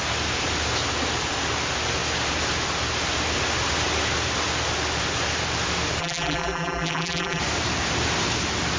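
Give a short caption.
Steady rushing water in the otter exhibit: a constant even hiss with a faint low hum underneath.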